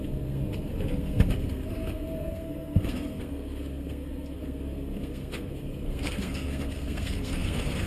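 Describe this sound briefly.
Volvo 140BL excavator's diesel engine and hydraulics working hard, heard from inside the cab, while the wooden barn's timbers and sheet-metal roof crack and crunch under the bucket.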